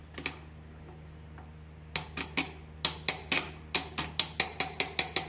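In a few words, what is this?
hammer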